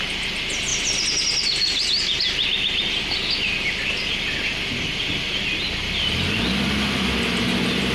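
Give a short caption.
A chorus of wild birds singing and calling.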